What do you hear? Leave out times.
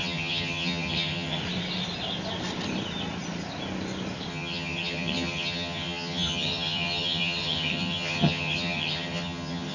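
House cat purring as it rough-plays with a large dog, a faint static-like rumble. Repeated short, high-pitched calls sound throughout, and there are three sharp knocks.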